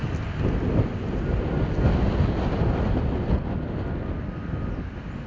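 Wind buffeting the microphone outdoors: a low, gusty rumble that rises and falls.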